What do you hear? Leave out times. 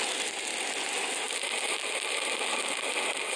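Food frying in a cast-iron skillet on a camp stove.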